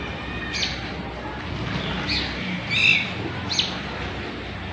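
Small birds chirping: a handful of short, high calls about a second apart, over a low, steady background hum.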